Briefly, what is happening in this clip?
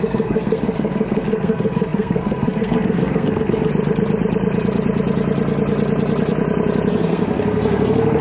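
Yanmar three-cylinder marine diesel engine idling with an even pulsing beat.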